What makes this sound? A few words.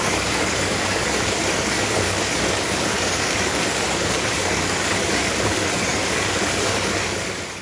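waterfall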